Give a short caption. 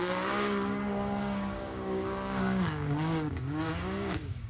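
Side-by-side UTV engine revving hard through a dirt course, its pitch rising and falling as the throttle is worked.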